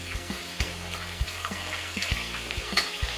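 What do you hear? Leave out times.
Cumin, whole dried red chillies, bay leaves and green chillies sizzling in hot oil in a metal kadhai as a tadka is sautéed. A metal spoon stirs them, knocking against the pan several times.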